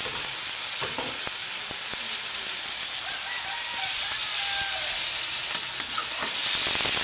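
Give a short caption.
Sliced young jackfruit sizzling in hot oil in a metal wok with sautéed onions, a steady frying hiss that jumps up loudly as the jackfruit goes into the pan. Short scrapes and knocks of stirring against the wok come now and then.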